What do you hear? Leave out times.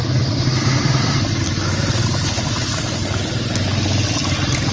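Steady rushing noise with a low rumble underneath.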